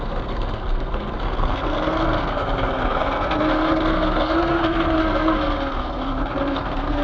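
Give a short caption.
Electric motor and geartrain of a 1/10-scale RC crawler whining, the pitch wavering up and down with the throttle.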